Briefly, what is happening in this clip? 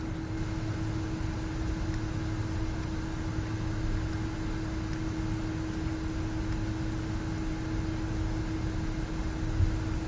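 Steady cabin noise inside a Boeing 777-200 airliner: a constant hum and drone from the engines and air systems over a low rumble.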